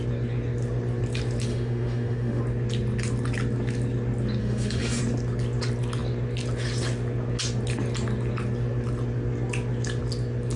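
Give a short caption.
Close-up eating sounds: wet chewing, lip smacks and squishy mouth clicks as a person bites and chews food held in her fingers, over a steady low hum.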